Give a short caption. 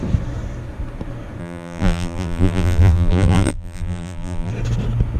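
Steady low hum of a running ClimateMaster geothermal heat pump and its blower.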